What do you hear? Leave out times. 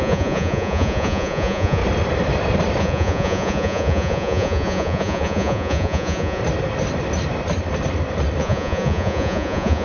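Freight train's container wagons rolling past close by: loud, steady noise of steel wheels on the rails, with clickety-clack over the rail joints.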